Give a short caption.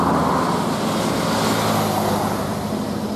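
Highway traffic: buses and three-wheeled auto-rickshaws driving past one after another, the engine sound swelling and fading in three waves, with horn toots.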